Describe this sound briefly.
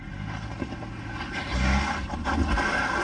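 Off-road vehicle's engine and tyres working over rock.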